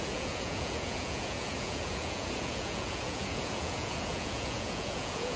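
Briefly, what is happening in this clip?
Fast creek water rushing over rocky rapids, a steady unbroken rush.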